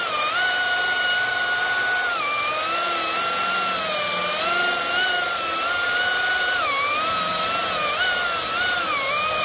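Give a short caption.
Husqvarna 540i XP battery top-handle chainsaw, out of economy mode, cutting through a large round of hard old pine: a steady electric motor whine that dips in pitch again and again as the chain loads up in the wood.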